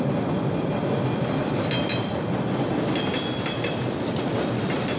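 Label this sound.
subway train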